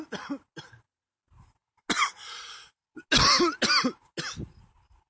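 A man coughing in several loud fits: a quick run of coughs at the start, then three more bouts with short silences between. He puts it down to feeling like he has the flu.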